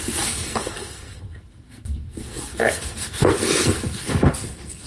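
Cardboard subscription box being handled: faint rustling, then a few soft knocks about three and four seconds in.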